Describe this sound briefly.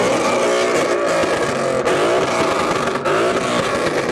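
A performance car engine revving hard in repeated bursts against a two-step launch limiter.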